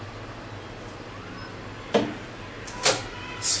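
A low, steady hum from the running GBC H220 laminator, slowed for toner transfer. Two sharp clicks come about two and three seconds in as the hot copper board is handled at the rollers.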